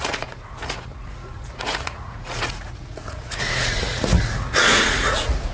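Soft paper rustling and a few light taps as pages are handled at a desk, with a louder rustle of paper about four and a half seconds in.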